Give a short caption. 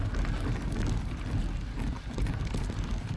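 Wind buffeting the microphone of a camera carried on a moving mountain bike: a loud, low, uneven rumble that swells and dips.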